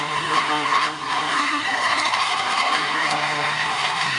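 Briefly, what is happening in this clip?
A John Deere tractor engine running steadily under load, driving a trailed forage harvester that chops grass and blows it into a trailer. The engine and the chopper make a continuous, slightly wavering hum of several tones.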